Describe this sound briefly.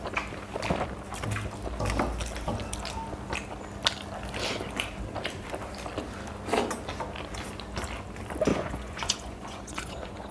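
Two people eating watery panta bhat by hand: irregular chewing and mouth smacking with wet rice being squished between fingers, over a faint steady low hum.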